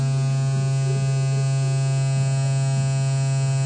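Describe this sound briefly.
Brushed DC motor spindle of a homemade CNC engraver running at a steady speed, a constant buzzing hum, while its pointed engraving bit cuts into a printed plastic card.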